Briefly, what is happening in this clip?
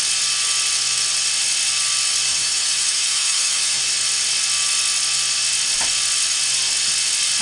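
Small K'nex electric motor driving the plastic gears of a toy chair swing ride, a steady high-pitched whirring with several held tones.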